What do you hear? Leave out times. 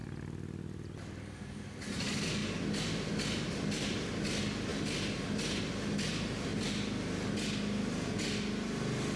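Riding lawn mower engine running.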